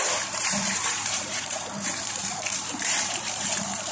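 Plastic film crinkling and rustling as it is peeled off raw burger patties, sharpest at the start and again about three seconds in, over a steady high hiss.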